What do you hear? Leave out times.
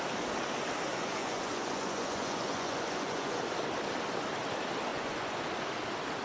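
Mountain stream rushing over rocks beneath a wooden footbridge.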